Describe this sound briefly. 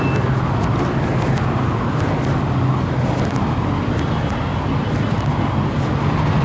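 Busy city road traffic: cars and minibuses driving past, with the steady noise of engines and tyres. Later on, one engine revs up and falls back briefly.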